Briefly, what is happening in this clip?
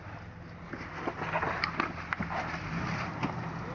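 Jeep engine at low crawling revs, revving up and falling back in several throttle blips as it climbs over rocks.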